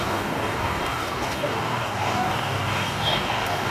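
Steady street traffic noise, with a faint low engine hum underneath.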